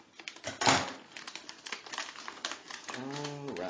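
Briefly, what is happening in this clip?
Thin plastic packaging bag crinkling and rustling in irregular bursts as it is handled and the kit parts and header card are pulled out.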